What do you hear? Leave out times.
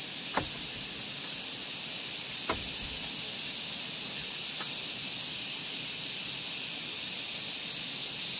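Steady high-pitched drone of forest insects, with scattered light clicks and taps of thin bamboo strips being woven into a hut wall.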